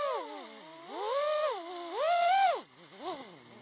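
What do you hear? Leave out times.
FPV quadcopter's brushless motors and propellers whining, heard through the onboard camera. The pitch rises and falls sharply again and again with the throttle.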